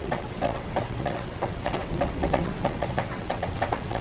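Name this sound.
dripping water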